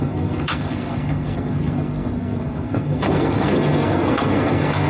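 Dubai Metro train running with a steady low hum as it pulls in, with a couple of sharp clicks. About two-thirds of the way through, a loud sudden rush of noise comes as the doors open, followed by passengers' voices.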